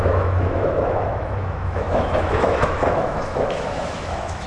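Traffic crossing the concrete bridge overhead, heard from underneath as a steady low rumble that eases a little about two seconds in.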